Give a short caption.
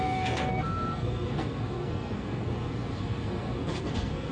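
Taipei Metro C301 train's door-closing warning.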